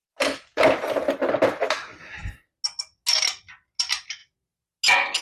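Metal hand tools, a socket and ratchet, clicking and clanking against a small-block Chevy's cylinder head as the number one spark plug is taken out. The noise comes in several separate bursts.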